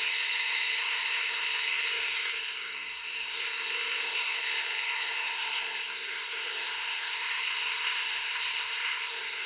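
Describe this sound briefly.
Chainsaw running at high revs while cutting feather detail into a wooden owl carving, with a strong hiss of the chain in the wood. The engine note holds steady.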